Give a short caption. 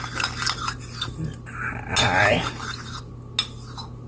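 A red plastic measuring spoon stirring and scraping in a small ceramic bowl of warm water, dissolving a powder, with a few sharp clicks of the spoon against the bowl.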